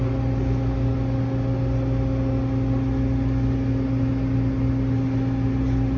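Steady low electrical hum of restaurant equipment, holding several fixed tones at an even level, with a brief sharp sound near the end.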